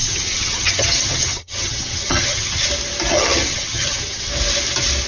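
Sliced red onions sizzling in hot oil in a nonstick frying pan as they are stirred, just after going in. The steady sizzle breaks off for a moment once, about one and a half seconds in.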